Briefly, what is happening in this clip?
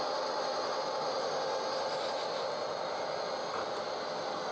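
HO-scale model freight train rolling past: the running noise of the cars on the track, mixed with the diesel engine sound from the locomotives' Tsunami 2 sound decoders. The sound is steady and slowly fades as the train moves away.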